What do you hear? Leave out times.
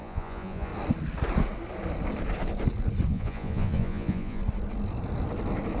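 Mountain bike ridden down a dirt trail: steady wind rushing over the microphone over the rumble of the tyres on dirt, with frequent knocks and rattles from the bike as it goes over bumps.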